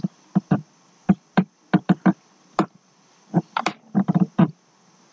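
Computer mouse clicking: about fifteen short clicks at an irregular pace, many in quick pairs, over a faint hiss.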